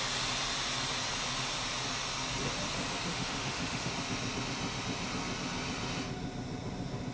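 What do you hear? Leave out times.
Stopped electric train with a steady low hum.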